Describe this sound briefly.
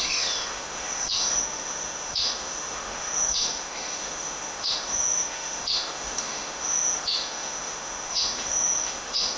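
Tropical jungle insect chorus: a steady, high, thin trill.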